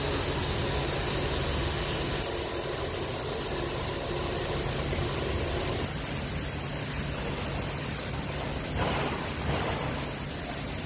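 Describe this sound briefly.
Recirculating paddy-rice dryer running: a steady rush of blown air with a low mechanical hum.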